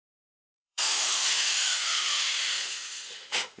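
Cordless drill boring into the plastic body of a Bic lighter. It starts abruptly about a second in, after dead silence, with a whine that falls in pitch as the bit bites into the lighter's inner plastic wall. It fades out after about two seconds, followed by a click.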